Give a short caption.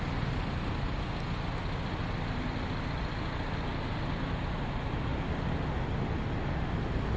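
City street traffic: the steady noise of passing motor vehicles' engines and tyres, with a low engine hum underneath.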